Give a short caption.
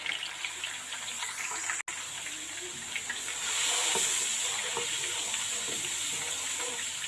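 Garlic-ginger paste sizzling in hot oil in a karahi while it is stirred with a wooden spoon.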